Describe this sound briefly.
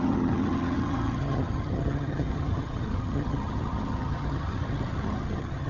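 BMW R 1250 GS boxer-twin engine running on the move, with steady wind rush on the microphone.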